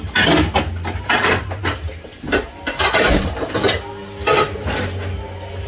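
Clinks and knocks of cans and containers being handled at an open refrigerator, and the fridge door swinging shut. The sharpest knock comes about four and a half seconds in, and a faint steady hum follows.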